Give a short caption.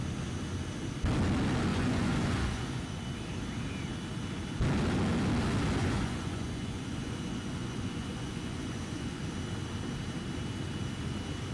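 Jet engines of a jet-powered fire truck running at full blast with a steady high turbine whine over the rushing exhaust.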